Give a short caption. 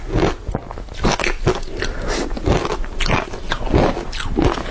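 Crumbled matcha ice being bitten and chewed close to the microphone.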